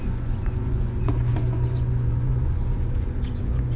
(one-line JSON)
{"title": "真愛碼頭, Kaohsiung City - walking In the dock", "date": "2014-05-14 05:51:00", "description": "In the dock, Birds singing", "latitude": "22.62", "longitude": "120.29", "timezone": "Asia/Taipei"}